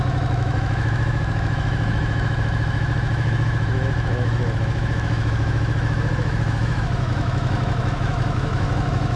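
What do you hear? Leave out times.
Ducati Panigale 959 superbike's V-twin engine running steadily with an even, unchanging note.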